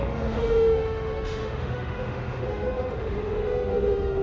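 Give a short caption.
Interior ride sound of a 2003 New Flyer D40LF diesel transit bus, heard inside the passenger cabin: a steady low rumble from the engine and drivetrain.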